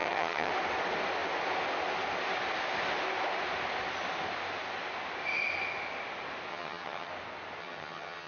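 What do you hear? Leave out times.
A Tokyu 8500 series electric train pulls out of an underground station.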